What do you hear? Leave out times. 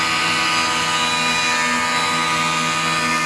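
Jointer (surface planer) running as a beech board is fed over its cutter block and planed flat: a steady whine of many tones over a high hiss.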